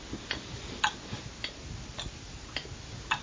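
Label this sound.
ticking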